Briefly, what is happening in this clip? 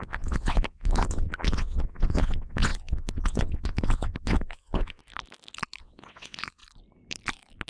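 Wet mouth sounds pressed up close to a binaural microphone's ear, 'ear eating': fast tongue clicks, lip smacks and licking crackles with a deep rumble underneath.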